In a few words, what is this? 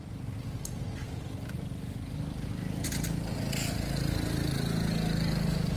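vehicle engine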